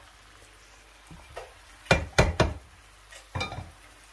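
Sharp knocks of kitchen utensils against the nonstick frying pan while powdered spices and a chicken stock cube are added to frying chicken: three quick knocks about two seconds in, then one more a second later, over a low sizzle.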